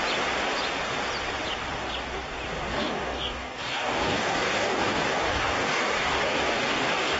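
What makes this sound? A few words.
waves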